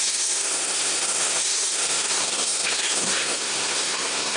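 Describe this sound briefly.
Pork roast searing in very hot oil in a cast iron skillet.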